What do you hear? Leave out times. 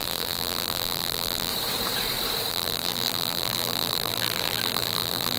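Crickets trilling in one steady, unbroken high-pitched drone, with a few faint ticks.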